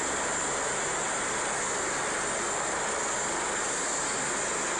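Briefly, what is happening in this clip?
Helicopter running on the ground with its rotor turning: a steady, loud rushing noise with a high turbine whine.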